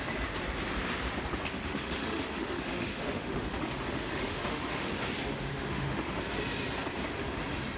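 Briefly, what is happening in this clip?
Loaded refrigerated boxcars of a CSX Tropicana juice train rolling steadily past at trackside: a continuous rumble with the clickety-clack of wheels over rail joints.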